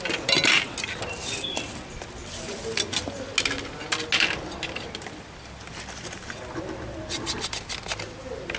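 Sickle blade splitting and scraping green reed bamboo into thin weaving strips: a series of short, sharp cracking and rasping strokes, loudest about a second in.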